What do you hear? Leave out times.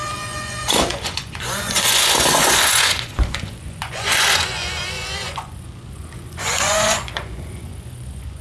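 Electric gear motors of a Double E RC toy excavator whining in short bursts, the pitch sliding as the boom, arm and bucket move. There are sharp clicks now and then, and two louder rattling bursts as the bucket scoops and drops dried beans.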